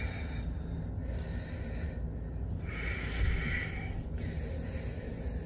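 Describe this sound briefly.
A woman breathing hard under effort while holding a side plank.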